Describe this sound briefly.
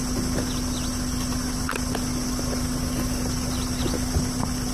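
Steady outdoor background of a low hum and a high, even insect drone.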